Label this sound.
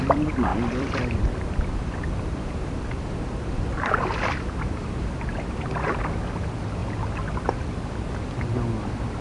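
water splashing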